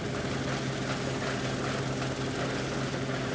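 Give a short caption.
New Holland TC5.90 combine harvester running while harvesting barley: a steady engine drone under a broad mechanical rush.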